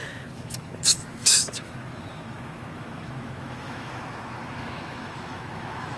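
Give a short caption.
Outdoor traffic noise.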